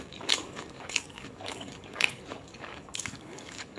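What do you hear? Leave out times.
A person chewing soft steamed vegetable momos with the mouth close to the microphone.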